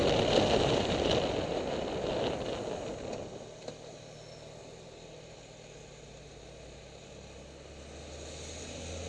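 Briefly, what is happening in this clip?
Motorcycle riding through slow city traffic.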